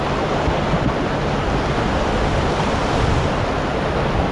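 Steady rush of whitewater river rapids, with two light knocks about a second in.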